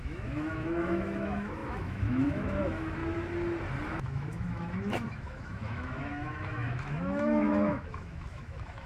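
A herd of cattle mooing, many calls overlapping from several animals, the loudest about seven and a half seconds in.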